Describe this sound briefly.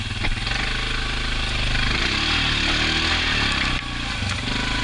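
Quad bike (ATV) engine running steadily under way, heard from on board the machine, its revs rising and falling a few times.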